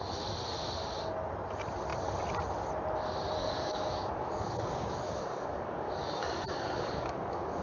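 A man breathing through his nose close to a clip-on microphone: a hissing breath about every second and a half, with a faint click near the end.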